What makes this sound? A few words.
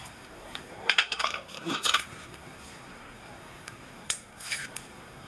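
spoon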